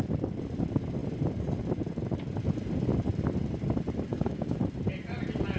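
A steady low rumbling noise with a rough, crackly texture fills the recording, with no break or change. A man's voice starts near the end.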